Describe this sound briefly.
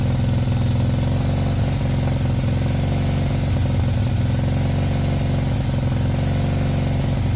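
2007 Harley-Davidson Softail Custom's Twin Cam 96 V-twin idling steadily while Seafoam is drawn into the intake through a vacuum-line hose.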